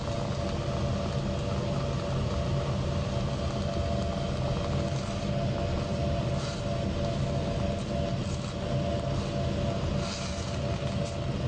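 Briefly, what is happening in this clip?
Diced vegetables and chicken sizzling in oil in an enamelled cast-iron pot while a spatula stirs and scrapes them.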